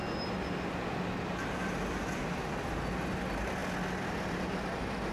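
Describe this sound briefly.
Small diesel shunting locomotive running with a steady low engine hum as it drives slowly away.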